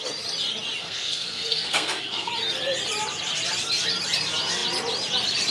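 Many caged canaries singing at once, an unbroken mix of rapid high chirps and trills.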